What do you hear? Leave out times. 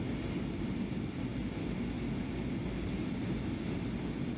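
Steady low roar inside the cabin of a Boeing 737-800 on approach: engine and airflow noise heard from a window seat, with a faint high hiss above it.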